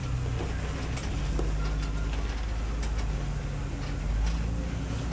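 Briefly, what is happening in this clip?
Off-road rig's engine running steadily at low speed while it is winched up a rock ledge, with scattered knocks and scrapes of tyres and metal on rock.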